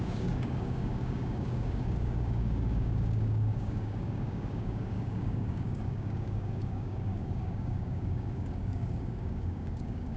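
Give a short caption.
Ford Shelby GT500's supercharged V8 running at low revs, heard from inside the cabin as a steady low drone.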